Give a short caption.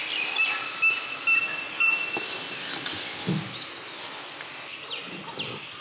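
A chorus of barbets, frogs and other forest birds calling and chirping over one another.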